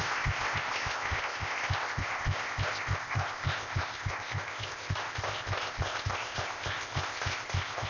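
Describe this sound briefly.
Congregation applauding in a large hall.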